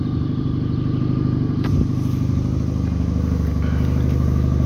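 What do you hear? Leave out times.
Peugeot 206 engine idling steadily, running gently, with a few light clicks over it.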